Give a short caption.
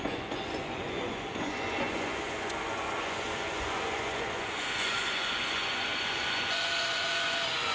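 Machine-shop noise: steady clatter and hum of running machinery.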